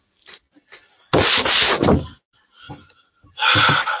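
A loud, breathy burst of a person's voice on the call microphone, about a second long, a little over a second in, with a shorter one near the end.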